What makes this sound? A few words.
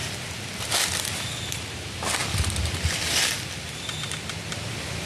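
footsteps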